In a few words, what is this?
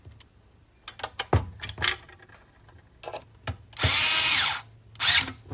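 power screwdriver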